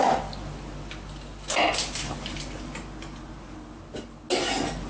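Kitchen handling noises: a short knock or rustle at the start and another about two seconds in, then a longer rustling, scraping noise near the end, as fresh yeast is unwrapped and added to a Thermomix.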